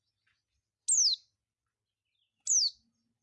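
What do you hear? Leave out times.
Female white-eye (pleci) calling.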